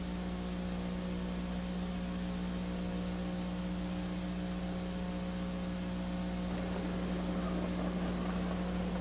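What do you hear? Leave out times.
Steady electrical mains hum with a faint hiss and a thin high tone, unchanging throughout.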